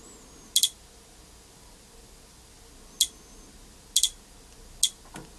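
Sharp, light clicks from handling a DJI Osmo Action 5 Pro action camera as its touchscreen is tapped: a quick pair about half a second in, a single click, another quick pair and a single click, then a fainter, duller tick near the end.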